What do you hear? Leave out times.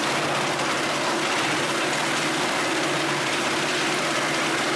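Teknamotor 350 EB wood chipper running with its conveyor, a steady machine hum under a dense rattle of wood chips pouring down the belt into the hopper.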